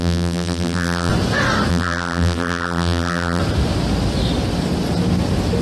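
A bird giving five short, harsh calls in quick succession, faint against a quiet background.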